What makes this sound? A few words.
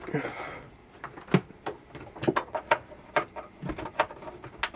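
power drill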